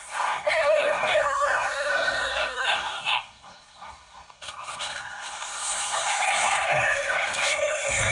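A rooster crowing twice, each crow a long call of two or three seconds that falls away at its end.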